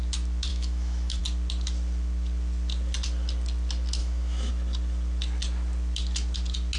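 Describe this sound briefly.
Keystrokes on a computer keyboard, typed in short irregular runs with brief pauses, over a steady low hum.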